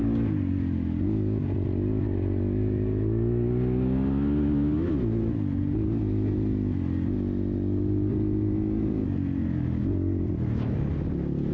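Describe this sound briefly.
250 cc dirt bike engine running under load on a rough track, its pitch rising and falling over and over as the throttle opens and closes. Loose stones clatter under the tyres throughout.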